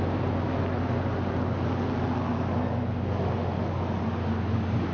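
Steady, even running noise of a vehicle, with a deep hum and no clear beat or sudden sounds.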